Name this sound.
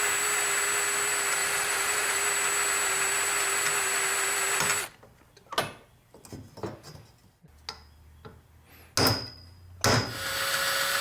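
electric drill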